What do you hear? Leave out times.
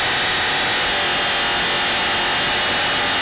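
Electric motor and propeller of a micro RC plane, a T-28 Trojan ultra-micro, running steadily in flight with airflow noise, heard through a keyfob camera mounted on the plane. Its several steady whining tones drift slightly in pitch.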